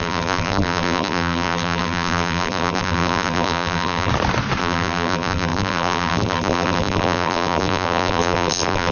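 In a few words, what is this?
rain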